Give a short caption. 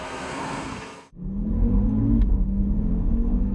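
Audi RS3's 2.5-litre turbocharged five-cylinder engine.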